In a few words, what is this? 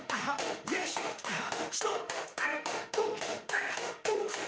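hand clapping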